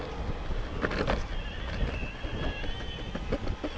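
A Boosted Board Stealth electric skateboard riding at speed: wind buffets the microphone and the wheels rumble on the pavement. A short knock comes about a second in. From about halfway a thin, wavering high whine rises over the rumble, with a run of quick light taps near the end.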